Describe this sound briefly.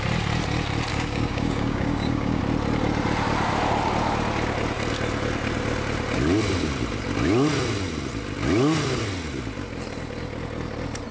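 Kawasaki ZRX400's inline four-cylinder engine idling steadily through a WR'S aftermarket exhaust.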